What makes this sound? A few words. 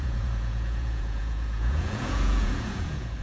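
diesel engine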